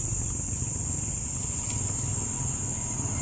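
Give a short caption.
Steady, high-pitched chorus of insects in roadside vegetation, over a low, even rumble.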